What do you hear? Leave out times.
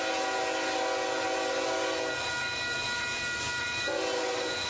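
Freight locomotive's multi-chime air horn sounding a chord as the train approaches.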